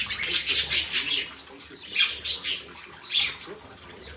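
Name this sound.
budgerigar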